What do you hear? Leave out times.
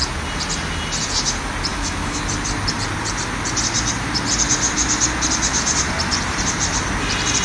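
Outdoor ambience of insects chirring in repeated runs of fast high pulses, with a few short bird chirps and a steady low rumble underneath.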